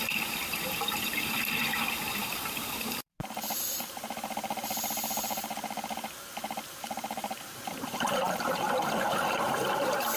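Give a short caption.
A scuba diver's regulator breathing, heard underwater.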